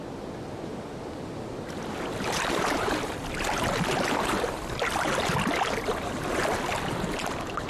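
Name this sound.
lake waves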